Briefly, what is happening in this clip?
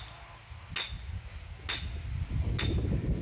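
Hammer striking metal.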